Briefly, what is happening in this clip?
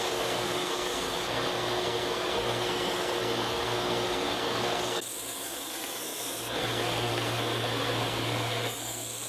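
Central Machinery bench belt sander running, with a steady whine and the rasp of the abrasive belt grinding a wooden knife handle to shape. Its tone and grit change abruptly a few times.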